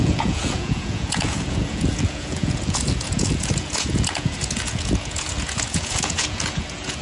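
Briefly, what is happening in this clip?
Clear plastic wrap crinkling and crackling as it is pulled off a tablet case, in irregular sharp snaps, over low rubbing and bumping of hands handling the case.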